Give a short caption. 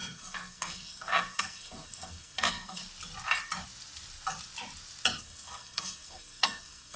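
A spoon scraping and tapping against a metal frying pan as garlic and onion are stirred, with a faint sizzle of frying underneath.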